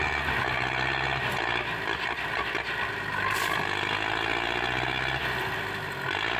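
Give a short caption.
Belarus 510 tractor's diesel engine running under heavy load as it pulls a loaded trailer, its speed dropping and picking up again a few times.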